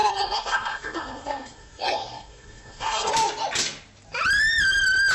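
A baby laughing and squealing in four high-pitched bursts; the longest and highest squeal comes near the end.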